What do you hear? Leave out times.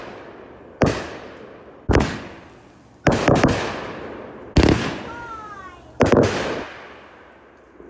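A multi-shot consumer firework cake firing a rapid series of aerial shells.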